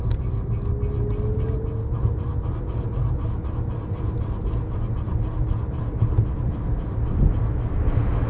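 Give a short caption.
Outdoor traffic noise.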